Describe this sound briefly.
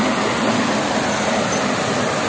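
Steady rushing and splattering of water spraying from an overhead pipe down onto a bathing elephant and splashing on the wet ground, with a faint murmur of crowd voices.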